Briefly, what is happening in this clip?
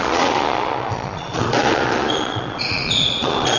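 A squash rally.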